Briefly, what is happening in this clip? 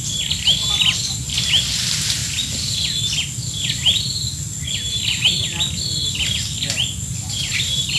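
Birds chirping in the swamp forest.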